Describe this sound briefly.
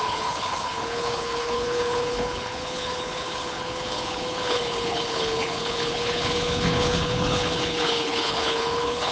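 Ambrogio L60 robotic lawnmower running on the lawn with its blade engaged: a steady motor whine whose pitch wavers and dips briefly now and then as it mows.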